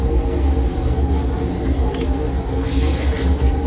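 Kitchen range hood vent fan running with a steady low hum, with a few faint brief noises from the pot of jelly being stirred as it comes to a full rolling boil.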